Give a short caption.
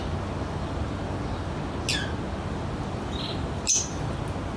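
Zebra finches calling.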